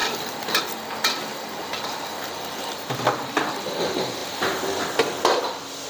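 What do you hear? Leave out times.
Stir-frying: a metal spatula knocking and scraping in a wok at irregular intervals over the steady sizzle of frying.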